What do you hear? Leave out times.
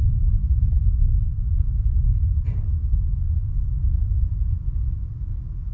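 Thunder rolling.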